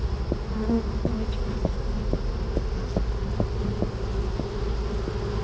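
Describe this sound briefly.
A colony of Italian honey bees buzzing in a steady hum over an open brood box, stirred up by smoke from a bee smoker.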